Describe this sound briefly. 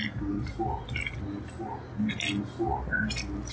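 A small plastic parts bag holding cotter pins being handled: faint, irregular crinkling and light clicks.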